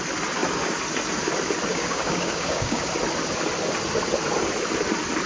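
Small creek running over rocks and gravel: a steady rush of flowing water.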